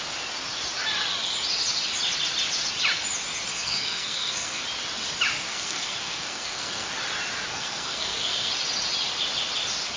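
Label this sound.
birds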